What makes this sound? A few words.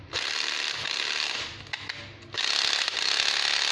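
cordless drill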